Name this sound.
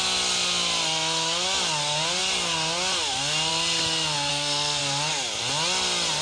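chainsaw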